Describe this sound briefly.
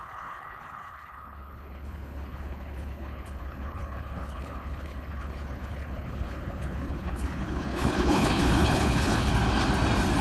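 Container freight train's wagons, many double-stacked, rolling past close by, with a dense run of repeated wheel clicks on the rails.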